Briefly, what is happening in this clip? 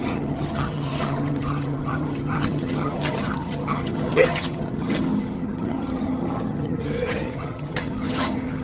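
German Shepherd giving a few short whining yelps while it waits on leash, keyed up before a protection bite. A steady low drone runs underneath.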